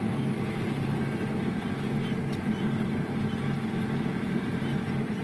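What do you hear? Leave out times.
John Deere 3520 sugar cane harvester running steadily while cutting cane: a loud, unbroken engine and machinery drone.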